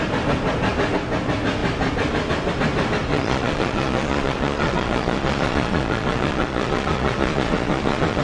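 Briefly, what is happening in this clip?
Western Maryland Scenic Railroad's 2-8-0 steam locomotive 734 working up a steep grade toward the listener, its exhaust chuffing in a fast steady beat with a hiss of steam. It grows slowly louder as it draws near.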